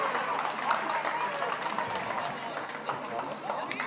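Several men's voices shouting and calling at once around a football pitch, overlapping and rising and falling in pitch. A sharp knock sounds near the end.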